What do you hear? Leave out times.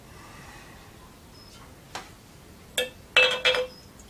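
Drink poured into a glass jar.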